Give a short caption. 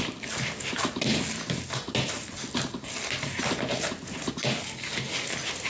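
Hands kneading a soft butter-and-flour dough in a plastic bowl.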